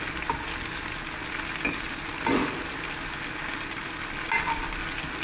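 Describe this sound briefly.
Cheese frying in a pan in its own melted fat, with a steady sizzle. A metal spoon clinks against the pan a few times as the fat is spooned off.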